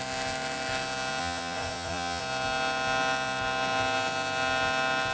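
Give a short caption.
AC TIG welding arc on cast aluminum from a Miller Dynasty 350, a steady buzzing hum set by the 76 Hz AC frequency used for welding the head deck.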